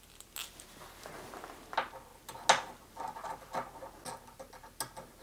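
Scattered light metallic clicks and taps from a hex key and small bolts being worked by hand while spacer blocks are fitted to a CNC rotary mount. The sharpest click falls a little before the middle.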